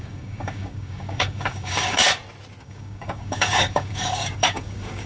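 Sharp metallic clinks and knocks at a stainless steel pot of quench water holding a hot copper bar: a handful of scattered hits, the loudest about one and a half seconds in.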